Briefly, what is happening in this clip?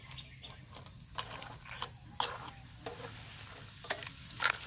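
Crabs and garlic stir-frying in a wok: a utensil scrapes and knocks against the pan over a low sizzle.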